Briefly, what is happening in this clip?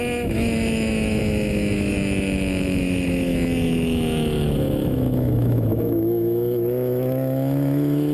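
Honda CRX race car engine heard from on board at full effort on a track, its pitch repeatedly climbing under acceleration and falling away through gear changes and braking.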